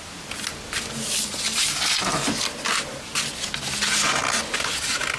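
Glossy magazine pages being handled and turned: paper rustling and flapping, with several crisp snaps of the sheets scattered irregularly.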